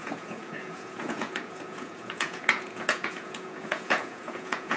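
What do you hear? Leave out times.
Brown paper bag crinkling and crackling in irregular snaps as a Great Dane puppy bites and shoves his head into it.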